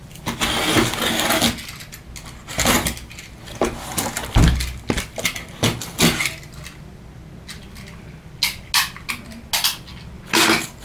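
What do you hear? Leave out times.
Hands opening a cardboard shipping box: scattered knocks and scrapes of cardboard.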